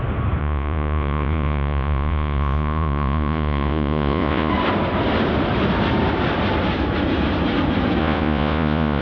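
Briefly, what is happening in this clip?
Boeing 777-300ER's GE90-115B turbofan engines at takeoff thrust: a loud, steady jet rumble with a whine that slowly falls in pitch as the aircraft passes and climbs away.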